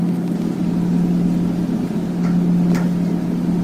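A steady low hum of room equipment or electrical noise, with a couple of faint ticks past the middle.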